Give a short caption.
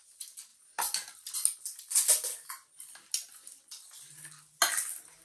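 Close-up eating of pani puri and chatpate: crisp crunching and wet chewing in short, irregular bursts, with spoon and plate clinks and a few brief vocal sounds.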